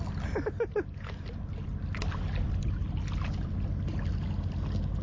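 Steady low wind rumble on the microphone. About half a second in there is a short voice-like sound, followed by scattered light clicks and taps.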